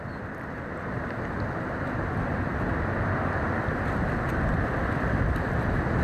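Road traffic noise: the hiss and rumble of passing vehicles swells over a few seconds and drops away near the end, with wind on the microphone.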